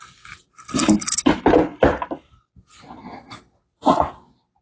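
A silicone spatula scraping soft ice cream out of a plastic freezer bowl and knocking it off into a plastic container, in irregular scrapes and knocks with a loud cluster at the start, another about half a second in, and a last one near the middle.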